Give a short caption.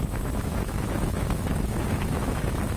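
Onboard sound of a radio-controlled model airplane in flight: the motor and propeller drone at a steady pitch that shifts a few times.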